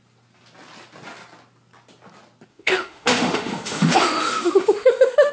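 A sudden thump about two and a half seconds in, then a person laughing hard in quick bursts that climb in pitch.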